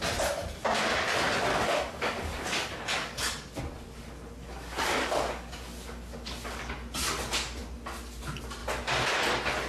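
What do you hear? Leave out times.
Irregular handling noises: knocks and rustles as plastic Play-Doh tubs are picked up off a table and put into a paper grocery bag.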